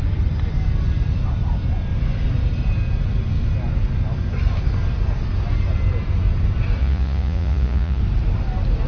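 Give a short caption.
A steady low outdoor rumble.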